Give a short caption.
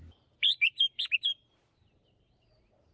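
Red-whiskered bulbul singing.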